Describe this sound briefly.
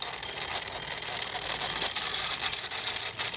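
Wilesco D36 toy steam roller's small single-cylinder steam engine running, with a fast, even clatter of exhaust chuffs and mechanism ticks as it drives along.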